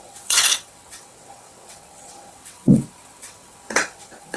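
Spoonfuls of sugar tipped onto flour in a mixing bowl: a short grainy hiss about half a second in, then a dull thump around the middle and a few light clicks near the end.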